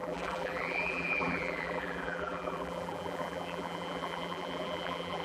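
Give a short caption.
JR East E131 series electric train heard from inside the passenger car, running with a steady rumble. Its traction inverter whines in a tone that rises.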